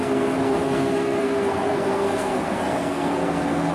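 Scania K230UB city bus's rear-mounted diesel engine and drivetrain running under way, heard from inside the passenger cabin. A steady drone carries a few held whining tones that shift slightly in pitch over road and cabin noise.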